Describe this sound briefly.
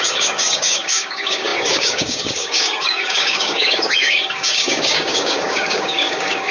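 Budgerigars chattering and squawking continuously, with the splash of a small fountain jet in a water bowl as the birds bathe.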